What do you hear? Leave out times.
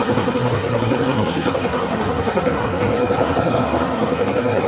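Suzuki GD110 motorcycle engine running steadily with an even, rapid firing pulse and no revving.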